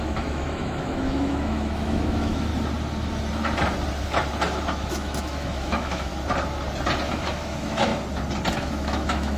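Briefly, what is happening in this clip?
Caterpillar 320C hydraulic excavator at work: its six-cylinder diesel engine runs steadily under load with a hydraulic whine.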